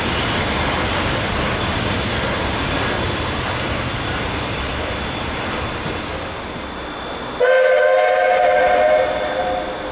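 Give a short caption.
Train running past with a steady rumble that slowly fades.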